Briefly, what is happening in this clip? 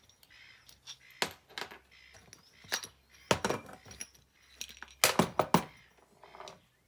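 Scattered sharp knocks and clinks of a small scooter wheel being taken apart by hand: the metal hub halves, bearing and tyre being separated and set down on a plastic table.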